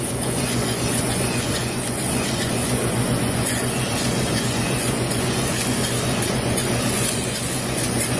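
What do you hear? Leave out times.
Spray gun on a hose line spraying grey Expandothane roof coating.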